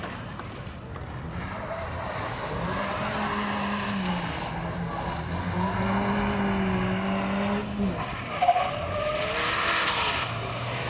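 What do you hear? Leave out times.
Small hatchback's engine running hard at high revs around an autocross course; its note drops and climbs again a few times. Tyres squeal briefly in the turns.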